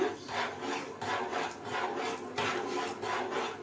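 A spoon stirring thick vegetable cream in a pot, scraping round the pot in repeated strokes, about three a second.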